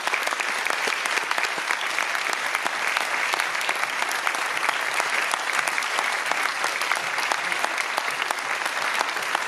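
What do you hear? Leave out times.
An audience applauding, a dense, steady clapping of many hands that holds at an even level throughout.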